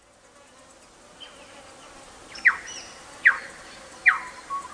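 Background soundtrack fading in: a faint steady buzzing hum with three short chirps that sweep downward in pitch, about a second apart, like bird calls.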